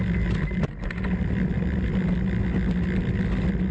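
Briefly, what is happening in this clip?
Mountain bike riding over a rough trail.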